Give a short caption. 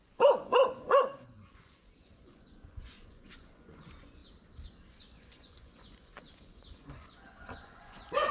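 A dog barking in short runs of two to four barks, with pauses between them. Between the runs there is a brief stretch of noise.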